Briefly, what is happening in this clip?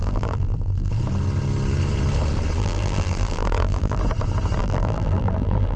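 Compact demolition derby car's engine running loud and being revved up and down repeatedly, heard from inside the stripped cockpit, with a couple of brief lulls.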